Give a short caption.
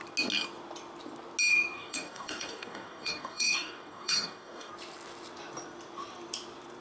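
Metal teaspoon stirring thick sour cream in a glass gravy boat, clinking and tapping against the glass. There are soft scrapes and several brief ringing clinks.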